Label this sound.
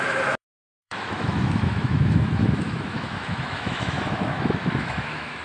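car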